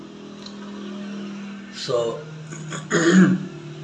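A man clears his throat once, harshly, about three seconds in, just after a single spoken word; a low steady hum runs under the pause before it.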